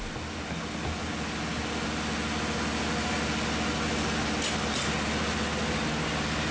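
Ship's engine-room machinery running: a steady drone with low humming tones underneath. About four and a half seconds in there are two sharp knocks, close together.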